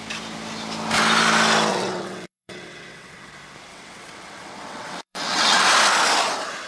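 Three vehicles pass close by on a highway, each a rising and falling rush of tyre and engine noise; the first carries a faint engine tone that dips a little as it goes by. The sound cuts out completely for a moment twice, after the first pass and just before the second.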